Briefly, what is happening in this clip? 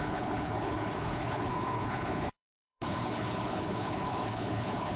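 Machinery of a running industrial short-cut pasta line, a steady loud drone of motors and fans with a constant whine on top.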